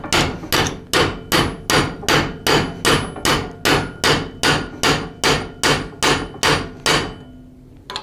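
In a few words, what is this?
hammer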